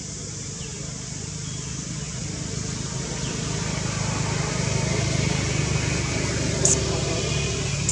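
A distant motor vehicle engine's low hum, growing steadily louder over several seconds, over a steady high hiss. A few short, high chirps come near the end.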